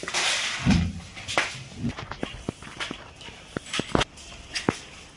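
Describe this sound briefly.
Scattered light taps and scuffs of slippered footsteps on a stone tile floor, with a couple of brief rustles.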